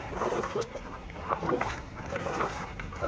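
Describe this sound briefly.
Muddy floodwater sloshing and splashing in irregular surges, with a few sharp little splashes.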